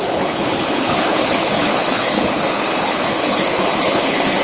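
Steady rushing noise of a jet turbine with a faint high whine, level and unbroken. A couple of sharp clicks right at the start.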